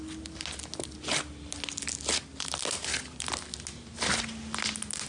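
Thick white clay slime being folded and squeezed in the hands, giving off irregular crackling and popping squelches as air pockets burst, the loudest pop a little under three seconds in.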